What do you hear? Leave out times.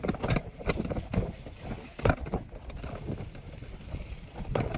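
Bicycle riding over a bumpy dirt path: a steady rumble from the tyres and wind on the microphone, with frequent sharp rattles and clicks as the bike and its wire basket jolt over the bumps.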